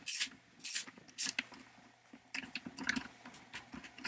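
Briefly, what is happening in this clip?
Small metal parts and hand tools clicking and clinking against the cast housing of an old electric chainsaw motor as it is taken apart. The sharp clicks come irregularly, in a few quick clusters, with quiet gaps between them.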